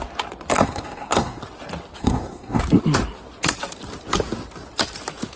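Machete-style bushcraft knife chopping branches off dead wood: a run of about eight sharp wooden chops, roughly every two-thirds of a second.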